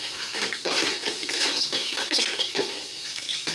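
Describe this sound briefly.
Irregular clicks, knocks and scraping of a plastic inner fender liner being handled and worked back into the wheel well.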